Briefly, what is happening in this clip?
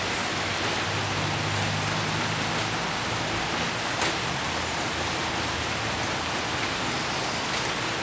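Steady even hiss of outdoor background noise, with a few faint clicks.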